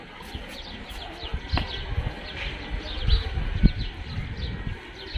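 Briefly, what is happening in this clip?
Birds chirping in many short, quick falling calls, repeated over and over.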